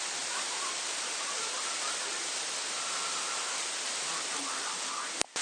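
Steady background hiss of recording noise with faint, indistinct sounds under it. A sharp click and a brief dropout in the audio come near the end.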